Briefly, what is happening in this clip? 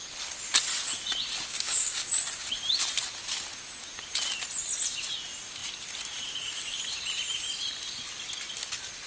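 Birds chirping and whistling in short gliding phrases over rural outdoor ambience, with a thin steady high tone. A few sharp knocks and rustles come through.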